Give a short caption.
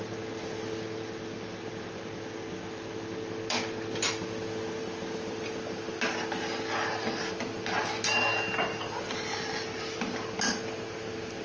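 Metal spoon stirring thick payasam in a metal pan, with several sharp clinks as it knocks against the pan, over a steady low hum.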